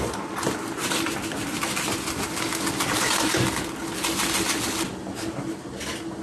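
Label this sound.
pouring salt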